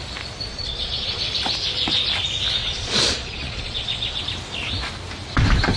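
High-pitched chirping, rapid and continuous, over background noise, with one sudden thump about five seconds in.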